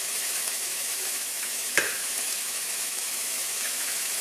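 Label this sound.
frying sausage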